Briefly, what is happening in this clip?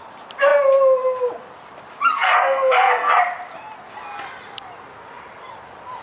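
Beagles baying at a rabbit: bouts of drawn-out howling barks, each sliding slightly down in pitch.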